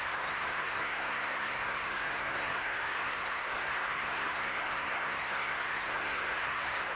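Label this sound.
applause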